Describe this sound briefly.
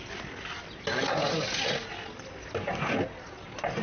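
A long metal paddle stirring rice in a large metal cooking pot, scraping and knocking against the pot, with four sharp clanks.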